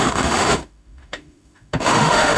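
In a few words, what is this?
hand tool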